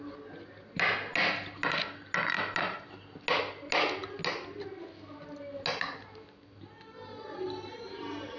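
Metal spoon clinking and scraping against a plate while scooping fruit chaat: about a dozen sharp clinks, irregular, between about one and six seconds in.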